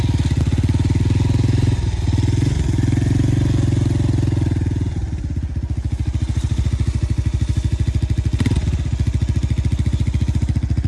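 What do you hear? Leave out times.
Motorcycle engine running steadily while riding.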